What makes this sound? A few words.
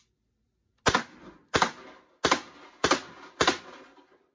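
air launcher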